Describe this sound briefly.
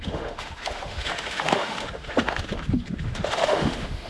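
Water splashing and sloshing against a plastic fishing kayak's hull in short, irregular bursts, over a low rumble of wind on the microphone.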